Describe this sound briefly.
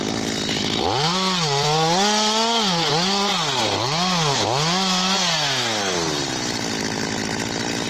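Chainsaw running throughout.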